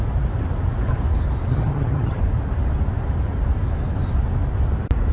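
A few short, faint bird chirps, some falling in pitch, over a steady low outdoor rumble.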